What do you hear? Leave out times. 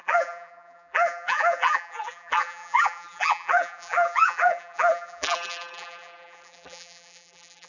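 Hunting dogs barking treed at the foot of a tree, a steady run of quick repeated barks with short pauses.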